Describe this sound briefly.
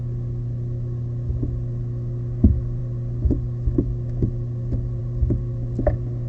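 Barn owl chicks shifting and feeding on the litter of a wooden nest box: a string of soft, irregular knocks and thumps over a steady electrical hum.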